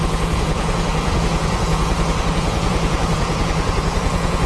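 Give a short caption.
Bell UH-1 "Huey" helicopter running on the ground.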